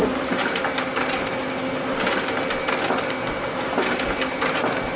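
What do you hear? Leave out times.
Brother laser printer running a print job: a steady mechanical hum with small irregular clicks as sheets feed through.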